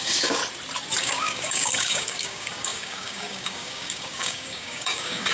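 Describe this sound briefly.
Water pouring in a stream into a hot steel kadai of fried masala gravy.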